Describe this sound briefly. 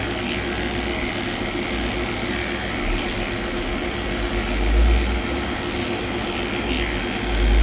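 Cordless electric dog grooming clipper running with a steady hum as its blade shaves through a matted coat.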